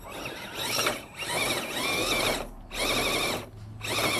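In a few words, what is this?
RC crawler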